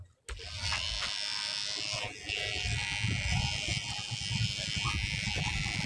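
Electric hair clipper buzzing steadily as it cuts hair over a comb at the nape. It starts after a brief silence and drops out briefly about two seconds in before running on.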